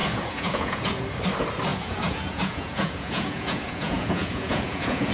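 Steam-hauled train of passenger coaches pulling slowly past, with regular sharp beats about two to three a second over a hiss of steam.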